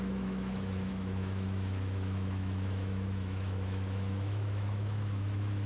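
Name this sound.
jet ski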